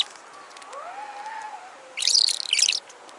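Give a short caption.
Voices and movement sped up in a time-lapse, heard as irregular clusters of short, high-pitched chirping bursts over a faint steady hiss.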